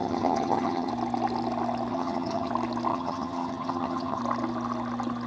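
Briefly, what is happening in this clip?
GE Profile PFE29PSDSS refrigerator's door water dispenser filling a glass on autofill.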